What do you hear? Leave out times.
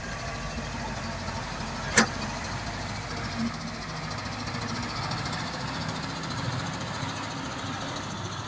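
Diesel engines of a Caterpillar 320 excavator and a dump truck running steadily.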